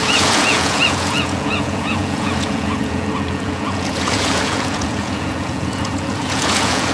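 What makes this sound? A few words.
waves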